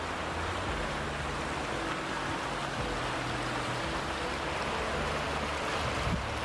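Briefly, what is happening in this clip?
River water rushing steadily over shallow, rocky rapids.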